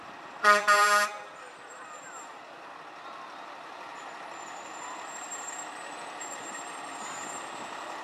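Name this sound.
fire truck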